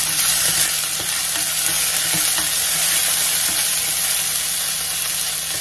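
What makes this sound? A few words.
frying garlic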